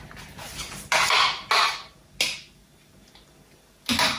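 Sharp taps and clinks of a utensil against a mixing bowl, four in the first two and a half seconds, then a silent gap and a quick run of clinks near the end.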